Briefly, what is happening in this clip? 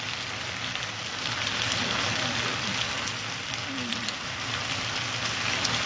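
Shredded chicken pasta sizzling in a pan on the stove, a crackling hiss that swells and fades.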